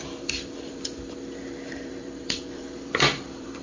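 A few short, sharp clicks and taps from hands handling the crochet work and tools on a table, the loudest about three seconds in, over a steady low hum.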